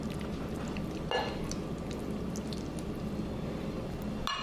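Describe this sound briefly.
Metal serving spatula clinking against a glass baking dish and plate as a slice of lasagna is lifted out.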